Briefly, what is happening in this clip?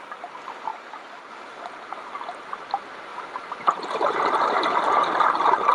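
Scuba regulator breathing underwater.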